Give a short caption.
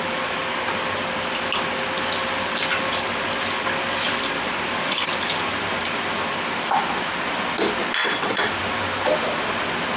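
Water poured from a measuring cup into a stainless-steel cooking pot of pork hocks.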